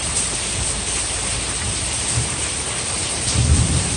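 Steady rain hissing, with a low rumble of thunder building near the end.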